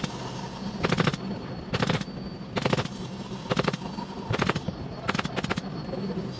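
Pneumatic upholstery staple gun firing in short bursts of rapid clicks, about one burst a second, as fabric is stapled to a sofa frame.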